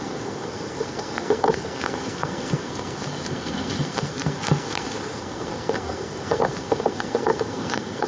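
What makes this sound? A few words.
paintbrush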